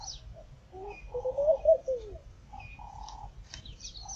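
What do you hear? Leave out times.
Doves cooing in a repeating phrase of short low notes.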